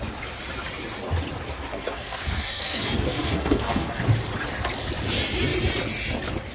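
Wind buffeting the microphone and sea water sloshing against the side of a small aluminium boat, with louder gusts of hiss about two and a half and five and a half seconds in.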